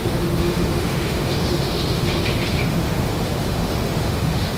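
Outdoor ambience with a low, steady rumble and a faint steady hum, and small birds chirping briefly about one and a half to three seconds in.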